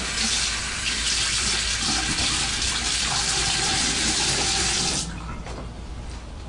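Bathroom sink tap turned on about half a second in, water running into the basin for about five seconds, then turned off suddenly.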